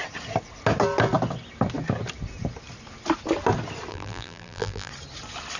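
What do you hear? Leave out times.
Meat cleavers chopping raw chicken on thick round wooden chopping blocks: about nine sharp, irregular chops.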